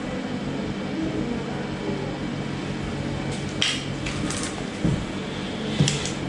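Steady low room hum, such as air conditioning or equipment, with a few brief rustles and soft knocks from handling the kitten on the exam table about three and a half to six seconds in.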